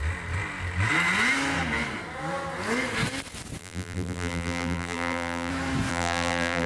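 Snowmobile engine revving up and down over and over, its pitch rising and falling with the throttle.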